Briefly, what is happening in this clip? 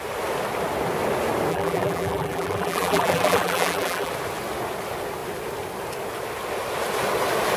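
Small sea waves breaking and washing up the beach in a steady hiss of surf.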